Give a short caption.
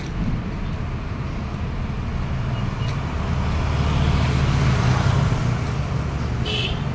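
Road traffic going by: a steady low rumble.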